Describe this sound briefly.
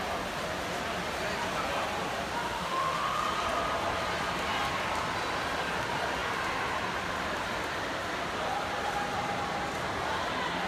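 Swim-meet spectators in an indoor pool hall shouting and cheering a race, a steady dense wash of many voices with a few long drawn-out shouts.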